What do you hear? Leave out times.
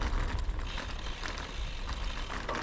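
Wind buffeting the microphone over the tyres of a loaded bicycle rolling on a stony gravel road, with scattered crunches from the stones.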